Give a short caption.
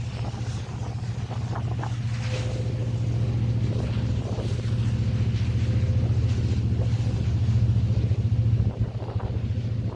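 Diesel-electric freight locomotives, led by a Union Pacific SD70ACE, passing close by.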